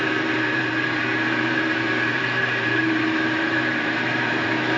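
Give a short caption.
Grinding machine running, its wheel taking a rough first pass along a machine-tool table with coolant flowing: a steady hum and whine with grinding noise.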